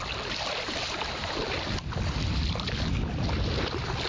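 Wind buffeting the microphone over open estuary water: a steady, loud rumbling rush that grows heavier about halfway through.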